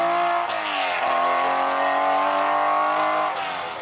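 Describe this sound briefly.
Porsche 911 SC RS rally car's air-cooled flat-six accelerating hard, its revs climbing through the gears again and again.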